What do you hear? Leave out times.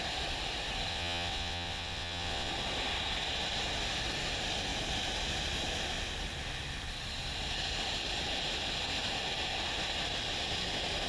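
Small waves breaking and washing up a sandy beach.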